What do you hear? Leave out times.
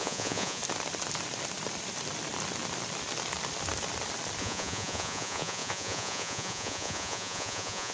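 Steady rain falling on wet pavement and puddles, a dense patter of many small drops.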